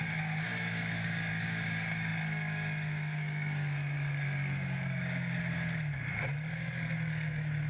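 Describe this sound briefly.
Off-road buggy's engine running under way at a steady pitch.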